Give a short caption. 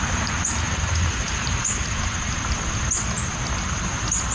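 Steady heavy rain falling on a lawn, hedges and trees.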